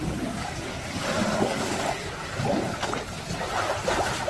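Elephants drinking from a swimming pool: faint water trickling and sloshing as their trunks draw from the pool, under a steady outdoor noise.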